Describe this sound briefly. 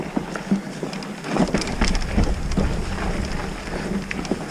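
Mountain bike rolling over a dirt trail.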